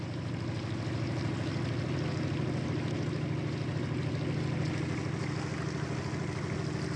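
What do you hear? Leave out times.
Motorboat engine running steadily, with water rushing along the hull.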